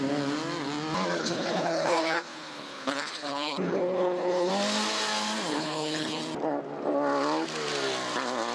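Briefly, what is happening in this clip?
Off-road race buggies running flat out on a dirt course, their engines revving up and down through the gears, at times two engines at once.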